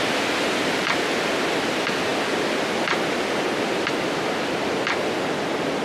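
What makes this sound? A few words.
metronome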